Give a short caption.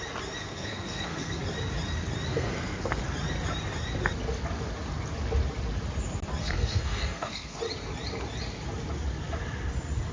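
Small birds chirping in quick runs of short, squeaky notes, in two bouts, over a steady wash of water noise, with a few sharp clicks.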